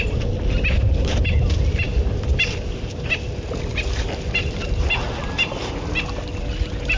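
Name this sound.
bird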